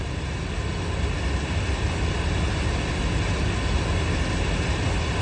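Steady hiss and low rumble of a wiretap recording playing back with no voices on it: a blank stretch in the tape that the listeners put down to a fault or to someone passing by.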